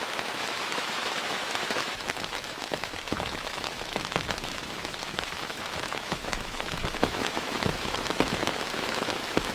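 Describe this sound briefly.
Heavy rain falling steadily, a dense patter of drops on tent fabric.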